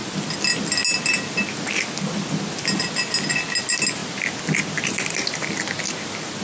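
A cat crunching Sheba dry kibble: quiet bursts of crisp crunching and clicking, irregular, loudest a little past the middle.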